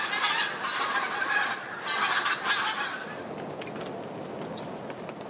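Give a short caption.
Steady rain falling on a tarp and woodland.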